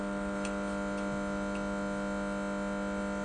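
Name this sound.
electrical hum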